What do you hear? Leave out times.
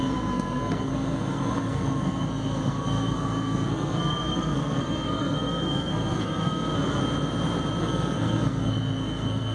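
MAN Lion's City Hybrid bus under way, heard from inside: steady rumble of road and drivetrain noise, with a whine from the electric drive.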